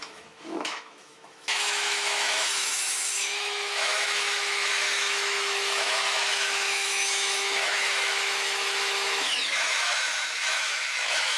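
A few light knocks of wooden pieces being handled, then a power tool starts abruptly about one and a half seconds in and runs steadily, a loud even whir with a constant hum underneath.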